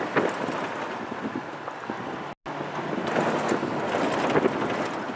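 Wind buffeting the microphone over the road noise of a moving car. The sound drops out completely for an instant about two and a half seconds in.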